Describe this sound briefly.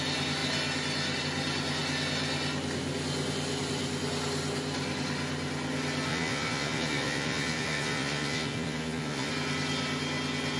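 Stainless-steel shrimp and crab grinder running steadily with its lid held down, its motor and bottom blade churning shrimp into a fine paste.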